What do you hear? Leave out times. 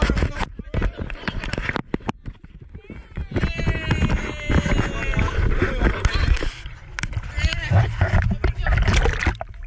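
Seawater splashing and sloshing around an action camera held at the surface, with a heavy low rumble of water on the microphone. Voices shout excitedly at times.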